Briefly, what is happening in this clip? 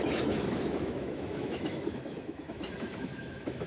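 A long freight train's cars rolling past, wheels clicking and clattering over the rail joints, the rumble swelling and dipping as car after car goes by.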